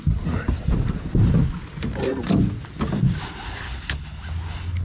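Scattered knocks and bumps on a metal boat while a hooked bass is played to the side and scooped into a landing net, over a faint steady background.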